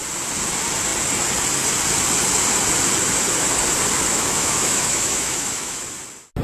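A steady rushing noise with a strong high hiss, fading out about six and a half seconds in.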